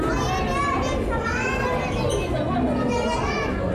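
Children's high-pitched voices calling out and chattering, with other people talking beneath them.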